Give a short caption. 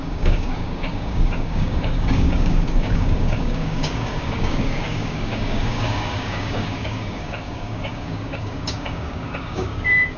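Cabin noise inside a Zhongtong LCK6113SHEVG city bus under way: a steady low rumble of the drivetrain and road, with scattered rattles and clicks.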